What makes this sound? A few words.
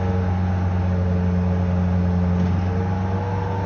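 skid steer engine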